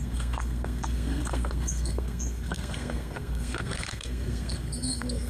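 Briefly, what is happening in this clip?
A plastic candy pouch crinkling and rustling as it is picked up and turned over.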